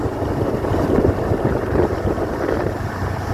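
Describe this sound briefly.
Motorcycle engine running at a steady cruising speed with a low, even hum, and wind rushing over the microphone.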